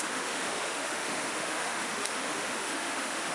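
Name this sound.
stream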